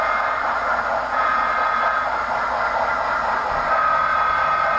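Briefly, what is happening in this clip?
A model train of refrigerator cars rolling past close by: a steady rolling rumble of wheels on the rails, with thin squealing tones that come and go and drift slightly in pitch.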